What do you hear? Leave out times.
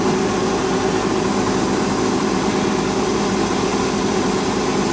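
Rice combine harvester's engine and unloading auger running steadily, a continuous low droning hum, while threshed rice grain streams out of the auger spout.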